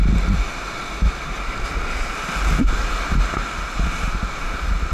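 Whitewater rapids rushing around an inflatable raft, with wind buffeting the microphone and a few low thumps, the loudest about halfway through.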